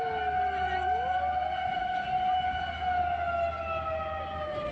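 Fire truck siren wailing as the engine responds to an emergency: two overlapping siren tones, one held steady while the other sweeps down, climbs back up about a second in, and dips again near the end.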